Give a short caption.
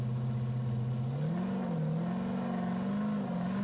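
Mercury V8 four-stroke outboard engine running out of the water on a test stand.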